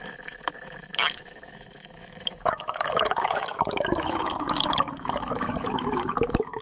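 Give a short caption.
Water heard through an underwater camera.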